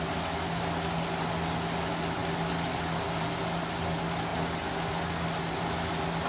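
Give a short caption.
Whole fish deep-frying in hot oil: a steady, dense sizzle of bubbling oil with a few faint pops, over a steady low hum.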